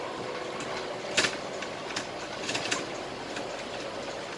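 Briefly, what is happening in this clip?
Cabin noise of a Scania K320IA articulated bus under way.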